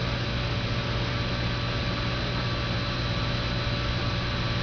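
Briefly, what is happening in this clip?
Steady electrical hum with a faint high whine over a background hiss, unchanging throughout.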